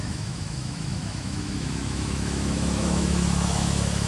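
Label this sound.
vehicle engine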